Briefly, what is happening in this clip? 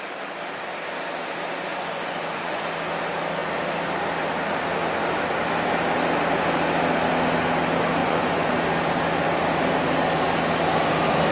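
Deutz-Fahr 9340 TTV tractor's 7.8-litre six-cylinder turbocharged diesel running under load as it pushes corn silage with a front blade.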